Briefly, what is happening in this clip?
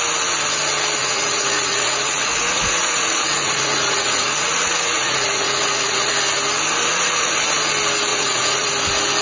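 Angle grinder with a flap disc grinding through the folded edge of a steel car door skin to separate it from the frame.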